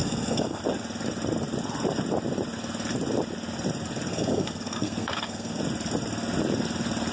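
Wind buffeting the phone's microphone in uneven gusts, over a steady engine-like hum from a running motor.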